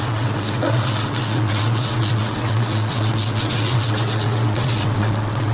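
Hands rubbing firmly over folded construction paper, repeated short swishing strokes, several a second, that stop about four and a half seconds in. The rubbing presses the paper onto a painted fern inside to transfer a print.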